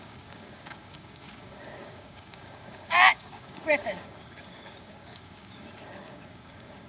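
Two short, high, wavering animal cries about half a second apart, the second sliding down in pitch, over a faint, steady background.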